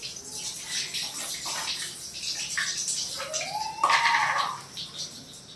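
Milk poured from a copper pot splashing and trickling over a stone Shivling and its base, dying away near the end as the pouring stops. About three and a half seconds in, a short high note rises and then holds for under a second.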